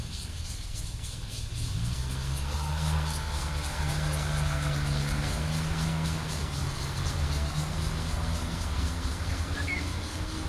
Longxing Rd., Zhongli Dist. - Birds and Cicada
Birds and Cicada sound, At the corner of the road, Traffic sound
Zhongli District, Taoyuan City, Taiwan, 10 July, 16:53